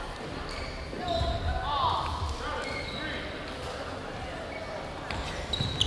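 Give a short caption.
Badminton rally on a gym's hardwood floor: sneakers squeaking and sharp racket hits on the shuttlecock.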